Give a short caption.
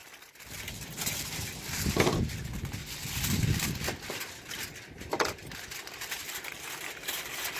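Aluminum foil crinkling and crackling as hands fold and press it tightly around a cooked pork butt, double-wrapping it, with a steady run of crinkles and sharper crackles along the way.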